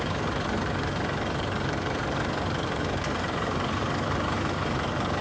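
Engine of a four-wheel-drive pickup idling steadily, a low even hum, with one short click about three seconds in.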